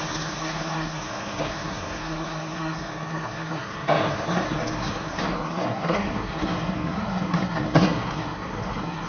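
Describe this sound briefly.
High-reach demolition excavators' diesel engines running steadily, with the clatter and crack of concrete breaking and falling from the building being pulled down.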